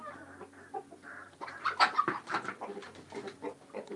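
Domestic hens clucking in a run of short, repeated calls, loudest about two seconds in.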